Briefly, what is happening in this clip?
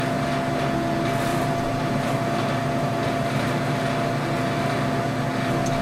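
Steady low machine hum with a few held tones.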